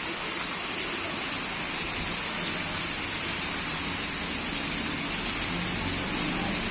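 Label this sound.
rain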